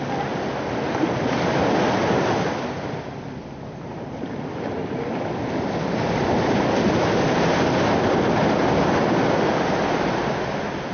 Frankrijk - sea
recorded summer 2009